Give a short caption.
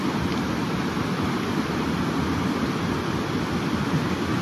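Steady rushing of river water running over shallow rocky rapids.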